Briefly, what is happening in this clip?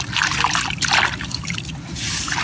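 Bare hands scooping, scraping and slapping wet soil and mud, with water sloshing and trickling.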